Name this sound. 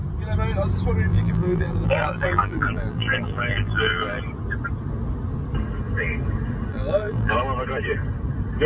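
phone ringtone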